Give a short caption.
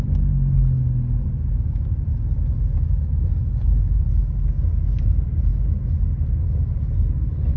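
Steady low rumble of a car driving uphill, heard from inside the cabin: road and engine noise.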